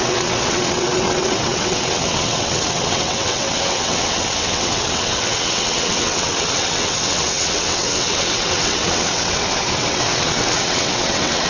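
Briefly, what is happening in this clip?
Boeing 757-200's twin Rolls-Royce RB211 turbofans running at taxi power as the jet taxis and turns onto the runway.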